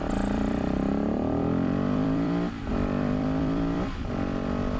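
Yamaha WR250X supermoto's single-cylinder engine accelerating, its pitch rising, then breaking off briefly twice for upshifts, once about midway and once near the end.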